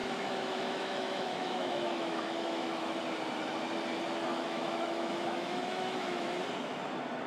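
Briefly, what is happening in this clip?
Fireground noise.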